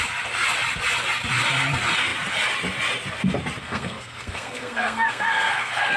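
A rooster crows once, a long call about four and a half seconds in. Before it there is a stretch of scraping noise and a single sharp knock from hand masonry work.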